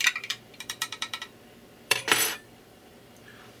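A spoon stirring a drink in a cup, clinking rapidly against the side for about a second and a half, then a short louder scrape or knock a little after two seconds in.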